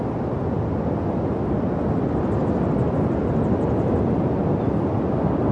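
Steady rushing noise of a mountain bike ride on a gravel track: tyres rolling over loose gravel mixed with wind on the microphone.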